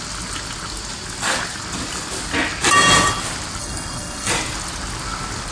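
Stew simmering faintly in an uncovered pan on the stove. About three seconds in there is one sharp metallic clink of cookware with a brief ring.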